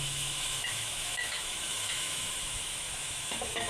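A metal spoon scraping and tapping the cooked chicken and vegetable mixture off a plate into an aluminium pot, a few sharp clicks against the metal, over a steady frying sizzle.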